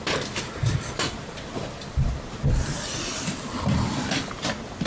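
Soft thuds of footsteps on a boat's wooden cabin floor, mixed with scattered light clicks and knocks.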